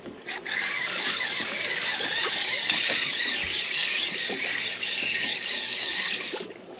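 Fishing reel's drag paying out line as a bull shark runs with the hooked fish: a steady high buzz for about six seconds, then several short spurts near the end.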